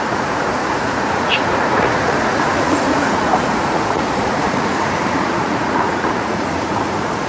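Steady hum of distant traffic, with a short, faint high chirp about a second in and a few faint ticks.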